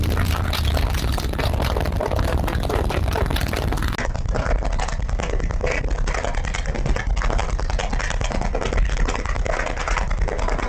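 Car-audio subwoofers (two 18-inch woofers) pushing deep bass inside the car's cabin. The low rumble is under a dense crackling and rattling, as the bass pressure shakes the interior and overloads the microphone.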